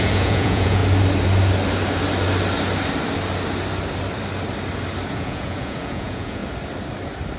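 Class 150 Sprinter diesel multiple unit pulling away from the platform, its diesel engine drone and wheel rumble growing fainter as it moves off. The low engine hum drops out about two and a half seconds in.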